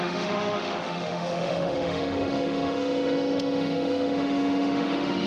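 Large radio-controlled Tiger Moth model's Valach VM 120 four-stroke inline petrol engine running in flight, turning its propeller with a steady drone that holds its pitch.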